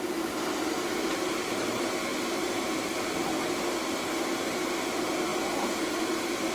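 Pet grooming dryer blowing steadily, an even rushing noise with a low hum under it.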